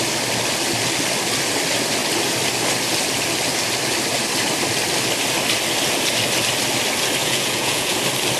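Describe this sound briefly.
Shallow stream running over a rocky bed, a steady rushing of water with no breaks.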